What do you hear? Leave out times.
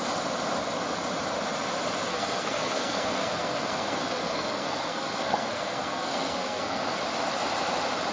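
Steady drone of the fishing boats' engines mixed with the rush of surf and breaking waves.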